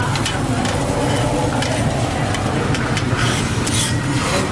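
Egg omelette patties sizzling on a steel flat-top griddle, with metal spatulas scraping and clicking against the griddle as they cut and lift the patties. A steady low hum runs underneath.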